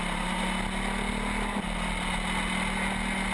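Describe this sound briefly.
Shifter kart's two-stroke engine at full racing speed, heard onboard over wind rush: the pitch climbs through each gear and drops sharply at every upshift.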